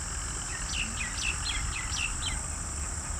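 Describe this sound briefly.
Outdoor rural ambience.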